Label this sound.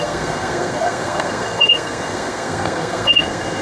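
camera beep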